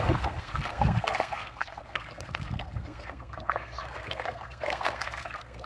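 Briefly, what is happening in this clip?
Hands splashing and churning shallow muddy water in irregular bursts, as children grope through the mud by hand for fish.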